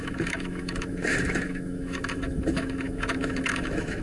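Steady low hum of a fire engine running, with scattered short knocks and clicks over it.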